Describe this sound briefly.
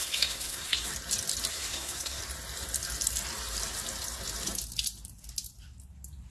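Hand-hot water from a shower-spray sink tap spattering steadily over wet fabric held under it, rinsing away water-soluble stabiliser film.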